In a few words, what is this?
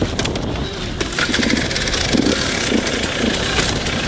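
motorcycle engine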